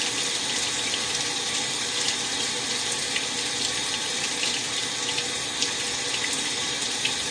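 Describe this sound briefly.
Maytag Centennial top-load washing machine with water running steadily into its tub as it fills.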